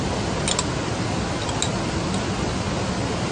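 Steady rushing of a waterfall, with a few light clicks and taps from a metal spoon, a squeeze bottle and a small camping pot as mayonnaise is squeezed onto food.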